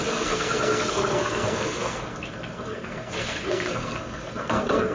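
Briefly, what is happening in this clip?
Kitchen tap running into a sink while dishes clink.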